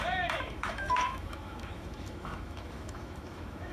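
Voices at a baseball game: several sharp shouts in the first half-second, a couple of sharp clacks and a brief high tone about a second in, then steady open-air ballpark ambience.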